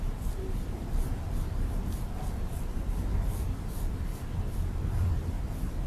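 Hand tool strokes working epoxy into fibreglass tabbing tape, heard as irregular short scratchy strokes over a steady low rumble.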